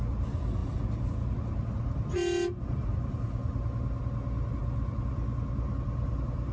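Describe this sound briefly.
Truck's engine and road noise running steadily.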